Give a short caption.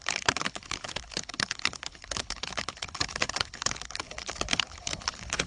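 Rain pattering directly on the phone's microphone: a dense, irregular crackle of small clicks.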